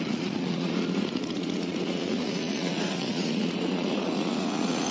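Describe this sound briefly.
Motorcycle engine running steadily at road speed, with a continuous rushing noise over it.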